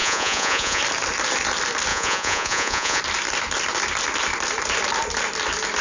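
A group of people applauding, many hands clapping at once in a dense, steady patter.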